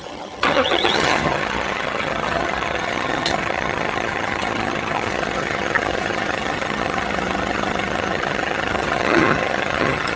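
A vehicle engine cranks and starts about half a second in, then idles steadily, with a short louder swell near the end.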